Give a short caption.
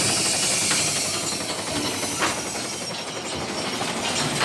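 Big Thunder Mountain Railroad mine-train roller coaster climbing its chain lift hill: a steady, rapid mechanical clatter from the lift chain and track under the moving cars.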